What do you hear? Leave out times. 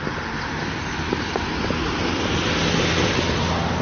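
Walking boots stepping along a dry dirt path over a steady rushing background noise.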